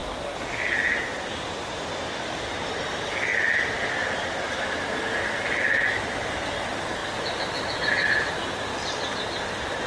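A frog-like animal call repeating about every two seconds over a steady background hiss, with two short rapid chirping trills near the end.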